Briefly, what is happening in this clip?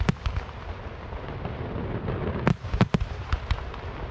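Aerial firework shells bursting.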